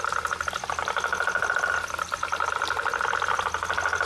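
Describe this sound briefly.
A chorus of toads calling in the spring breeding season.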